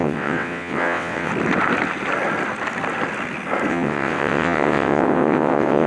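Wind buffeting the microphone over the rumble and rattle of a mountain bike ridden along a dirt forest trail, louder about three and a half seconds in.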